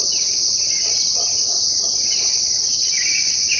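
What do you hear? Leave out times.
An unidentified songbird singing in the dark, short quick phrases one after another with brief gaps, over a steady high-pitched insect chorus that is the louder sound throughout.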